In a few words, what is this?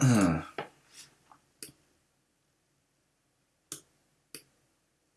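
voice, mouse click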